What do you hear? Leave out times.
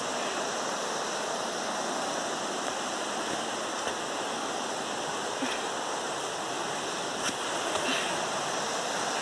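Rushing water of a rocky stream and its small cascades, a steady wash that grows louder as it is approached.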